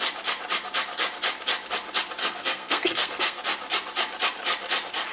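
Peeled raw potato being grated on a stainless steel box grater: quick, even rasping strokes, about five a second, that stop near the end.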